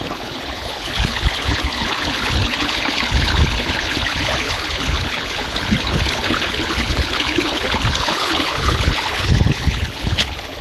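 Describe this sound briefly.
Glacial meltwater stream rushing over rocks in a steady hiss, with irregular low thumps against the microphone.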